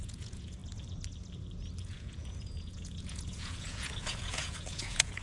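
Steady low rumble of wind on the microphone, with a few scattered sharp clicks and a faint high chirp about two and a half seconds in.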